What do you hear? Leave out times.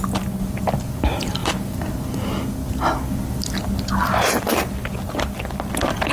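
Close-miked chewing of a whole octopus tentacle.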